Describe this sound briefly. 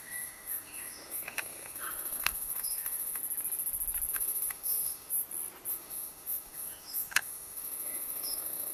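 Insects chirping in a high, steady buzz that at times breaks into rapid pulses, with scattered short bird chirps. A few sharp clicks come through.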